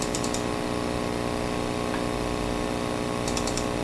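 Two quick bursts of computer mouse-button clicks, about four clicks each, one just after the start and one near the end, as folders are double-clicked open in a file requester. A steady low hum runs underneath.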